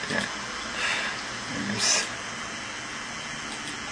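A man's soft, breathy chuckles and breaths close to the microphone as his laughter tails off, with the brightest exhale about two seconds in, over a steady low hiss.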